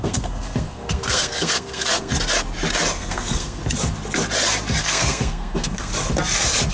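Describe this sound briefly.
Steel shovels scraping and digging into loose sandy soil, with many irregular scrapes as two people cut a footer trench by hand. A low steady hum runs underneath.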